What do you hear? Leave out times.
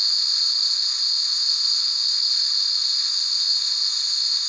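Steady, unchanging white noise: a constant high-pitched hiss with no low rumble, played as a continuous sleep sound for a baby.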